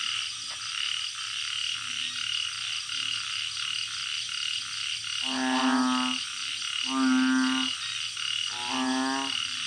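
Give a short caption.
Male truncate-snouted burrowing frogs (balloon frogs, Glyphoglossus molossus) calling.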